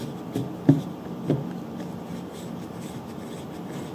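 Small screwdriver working a screw on a metal model engine: three light knocks in the first second and a half, the loudest about a second in, then faint scratching and ticking as the screw is turned.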